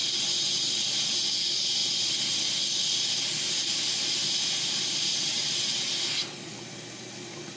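Hot air rework station blowing a steady hiss at about 40% airflow, reflowing the solder on a small diode on the circuit board. About six and a half seconds in, the hiss cuts off suddenly with a click.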